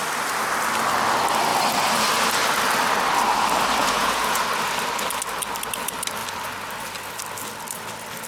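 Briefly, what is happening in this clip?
A car passing on the street.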